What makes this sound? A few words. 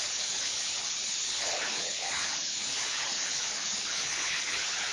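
steam cleaner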